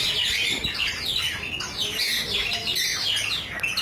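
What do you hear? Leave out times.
A flock of Java sparrows chirping in an aviary: many short, overlapping calls.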